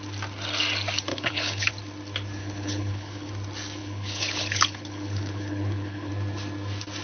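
Wet clay and a wet sponge squelching and dripping on a spinning electric potter's wheel as the potter works the bowl, over the wheel's steady low hum. A louder hiss sets in near the end.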